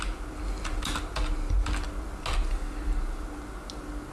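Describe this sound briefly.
Computer keyboard typing: a few scattered, irregular keystrokes, fairly quiet, over a faint steady hum.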